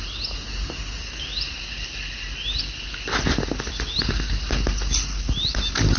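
A bird's short rising chirps, repeated about once a second, over quiet surroundings. From about three and a half seconds in come irregular clicks and rustles, getting louder toward the end, as a freshly caught tilapia is gripped and unhooked by hand.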